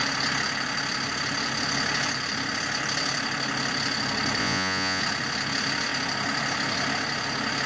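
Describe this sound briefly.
GMC C7500 bucket truck's engine running steadily with the PTO engaged, driving the hydraulics of the Terex Hi-Ranger XT-55 boom as it moves. A steady high tone rides over the engine throughout.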